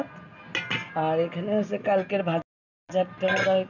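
Dishes and metal pots clinking and knocking while a woman talks. The sound drops out completely for a moment a little past halfway.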